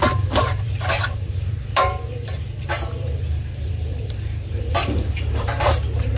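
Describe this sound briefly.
Raw chicken being cut apart on a boti, a curved blade fixed upright on a wooden base, giving scattered sharp clicks and knocks as the blade bites through bone and pieces land in a stainless-steel bowl.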